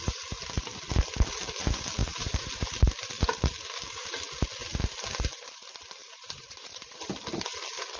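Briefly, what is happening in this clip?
Sliced onion sizzling in hot olive oil in a stainless steel pot: a steady frying hiss, with frequent clicks and knocks of a wooden spatula against the pot as the onion is stirred.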